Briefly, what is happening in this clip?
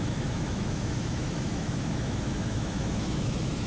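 Single-engine propeller aircraft's engine and propeller running steadily, heard inside the cockpit with heavy airflow noise. The loud drone holds a near-constant level throughout.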